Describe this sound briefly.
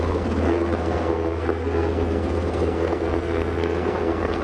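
Military transport helicopter hovering low: a steady heavy rotor beat with a turbine whine over it, easing off slightly a couple of times.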